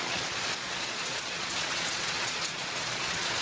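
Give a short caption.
Heavy hailstorm: hailstones falling hard and hitting the ground and surrounding surfaces in a dense, steady din with no let-up.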